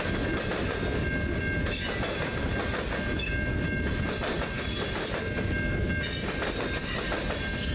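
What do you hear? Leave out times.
Freight train's boxcars rolling past at close range, wheels clattering over the rail joints in a steady rush of noise, with a steady high-pitched ringing tone held over it.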